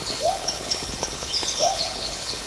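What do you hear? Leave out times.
Nature ambience.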